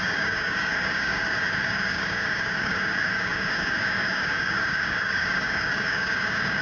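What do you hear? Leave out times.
Kawasaki Ninja 300's parallel-twin engine running steadily as the motorcycle cruises, with a steady high whine above the engine note.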